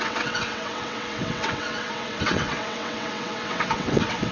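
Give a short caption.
Scattered knocks and clicks as the side panel and hood of a Kubota BX23D tractor are handled and fitted back on, over a steady background hum.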